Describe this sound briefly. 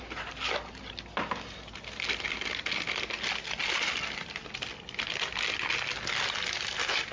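Clear plastic packaging crinkling and rustling as small electrical parts are unwrapped by hand, with scattered light clicks of parts and packaging.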